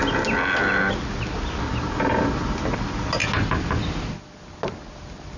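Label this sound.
footsteps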